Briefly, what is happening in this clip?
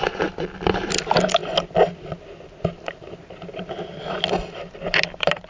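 Camera handling noise: irregular knocks, taps and scrapes as the camera is grabbed and moved about close to the lens.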